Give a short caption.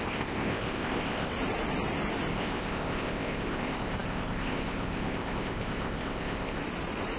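Inflow winds of an F4 tornado.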